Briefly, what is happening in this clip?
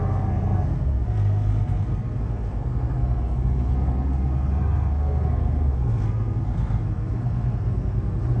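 City bus engine and road noise heard from inside the passenger cabin while the bus drives at speed: a steady low drone whose pitch shifts a couple of times.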